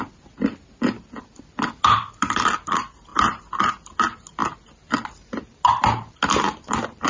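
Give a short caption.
A person biting into and chewing a block of white chalk close to the microphone.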